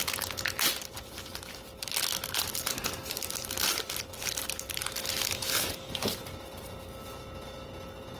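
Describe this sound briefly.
Paper wrapper of a 1990 Score baseball card pack being torn open and crinkled by gloved hands.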